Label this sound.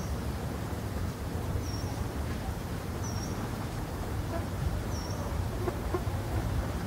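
thrush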